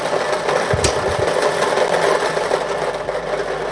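Lottery ball-drawing machine running steadily, a continuous mechanical whir as the balls are mixed, with a brief low thump about a second in.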